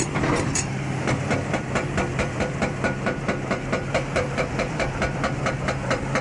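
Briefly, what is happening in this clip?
Caterpillar 336D excavator's six-cylinder C9 diesel engine running steadily at close range.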